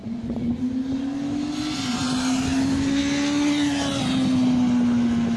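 Road traffic: a motor vehicle's engine drone holding one steady low pitch over tyre noise, dipping slightly in pitch about four seconds in as it passes.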